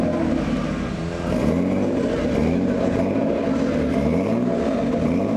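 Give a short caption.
BMW E36 drift car's engine revving hard, its pitch wavering.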